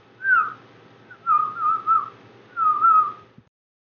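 A short whistled tune in three phrases: a brief falling note, then a run of wavering notes, then a last swelling note, stopping cleanly just before the end.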